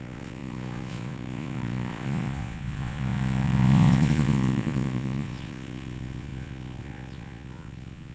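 A motor vehicle's engine passing by: a low rumble swells to its loudest about halfway through, then fades to a steady low hum.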